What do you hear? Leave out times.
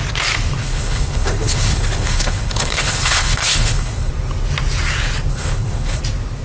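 Sheets of paper rustling as documents are handled and leafed through, in several short bursts, over a steady low hum.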